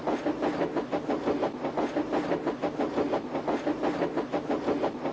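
A train running on rails with a fast, even clickety-clack of wheels.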